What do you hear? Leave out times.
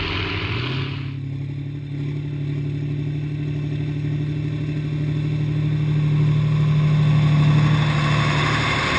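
Diesel engines of big articulated tractors, a Kirovets K701 and a Rába 300, running steadily under load while ploughing.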